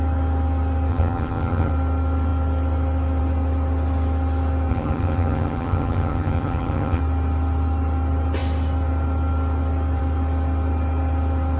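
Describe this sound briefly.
Diesel engine of a 38-meter concrete boom pump truck running at a steady, unchanging speed, driving the hydraulics as the boom unfolds.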